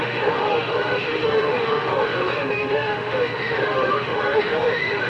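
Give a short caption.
Galaxy CB radio receiving an incoming voice transmission through its speaker, the speech garbled and noisy, not clear enough to make out.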